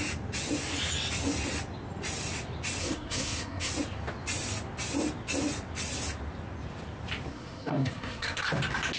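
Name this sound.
spray can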